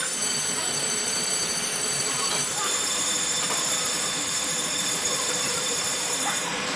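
A metal lathe's tool bit facing a spinning cast-iron brake disc, giving a high-pitched cutting squeal that shifts in pitch a couple of times over the noise of the running lathe. The squeal stops about six and a half seconds in, followed by a few clicks.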